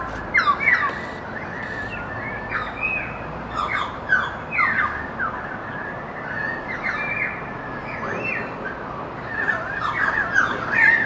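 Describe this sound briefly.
A family of currawongs calling together.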